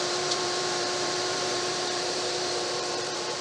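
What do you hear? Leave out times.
Gardner 2H30-30 double disc grinder running idle, its electric spindle motors turning the grinding wheels.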